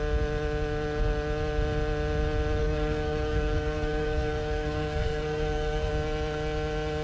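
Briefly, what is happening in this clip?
Two-stroke engine of a Puch Maxi Luxe moped with a chambered expansion pipe, running at a steady pitch while cruising.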